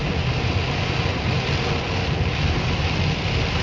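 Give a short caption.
Heavy rain hitting a car's roof and windshield, heard from inside the cabin over the steady low rumble of the car driving on a wet road.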